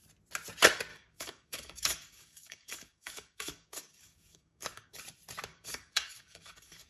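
A deck of tarot cards being shuffled by hand: a run of quick, irregular card flicks and snaps, the loudest about half a second in.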